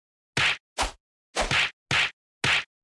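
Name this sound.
impacts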